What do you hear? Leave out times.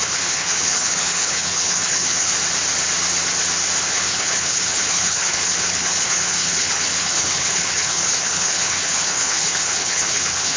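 Steady mechanical hum with a constant hiss, unchanging throughout.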